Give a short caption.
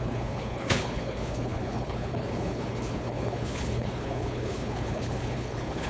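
Coffee shop ambience behind the counter.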